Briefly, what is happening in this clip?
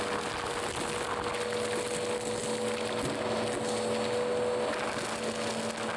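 Bissell upright vacuum cleaner running with a steady humming whine as it sucks up a heap of small debris, the bits crackling and rattling up the nozzle.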